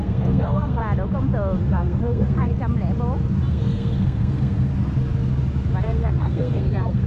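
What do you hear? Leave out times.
Steady low rumble of street traffic.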